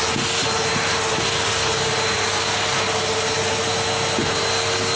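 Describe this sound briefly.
Numatic Henry cylinder vacuum cleaner running steadily with a constant motor whine and a rush of airflow as its metal wand nozzle is worked over carpet. There are brief louder surges of suction noise.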